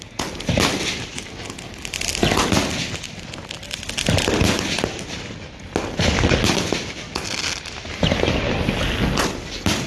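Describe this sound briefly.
"Adrenaline" consumer fireworks cake firing shot after shot: sharp bangs and crackling. A dense run of rapid reports comes early.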